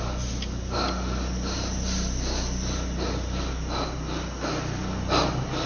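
A person breathing close to the microphone, a few soft nasal breaths over a low steady hum, with faint clicks and rustles in between.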